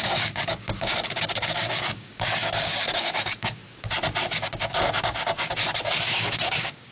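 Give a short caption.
Charcoal drawing on paper: faint, irregular scratching and rubbing strokes in quick succession, broken by many brief pauses.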